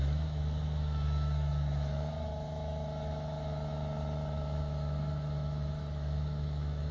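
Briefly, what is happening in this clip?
Perkins three-cylinder 1.1 L diesel of a mini tracked skid steer loader running steadily as the machine is driven.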